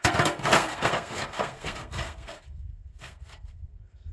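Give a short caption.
Rusty steel cement-mixer drum section set down on the steel base and scraped into place.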